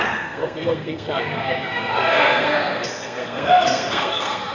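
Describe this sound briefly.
Basketball game sounds in a gym: a ball bouncing on the hardwood court, with scattered voices of players and spectators in the hall.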